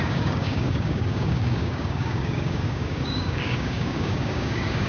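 Steady low motor hum, like an engine or generator running close by in the street, with a click at the start and a few faint short high chirps a little past the middle.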